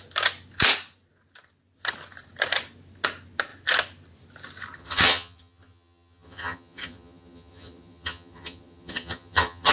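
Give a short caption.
Lego-brick AR-15 replica's mechanism being worked by hand: runs of plastic clicks and rattles, broken by three sharp, loud snaps of the action.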